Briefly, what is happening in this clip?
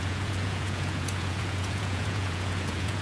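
Steady rain falling on grass and leaves, with scattered close drops ticking sharply.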